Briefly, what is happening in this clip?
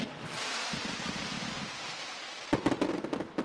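Aerial fireworks shells bursting: a rapid series of loud bangs over a dense, continuous crackle from the bursting stars.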